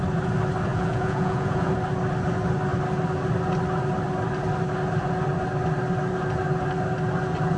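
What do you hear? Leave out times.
Electric potato peeling machine running steadily, its motor giving a constant hum over the rumble of potatoes tumbling inside the drum, with water from a hose running into it.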